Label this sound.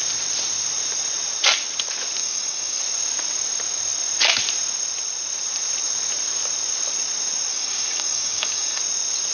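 Hawaiian sling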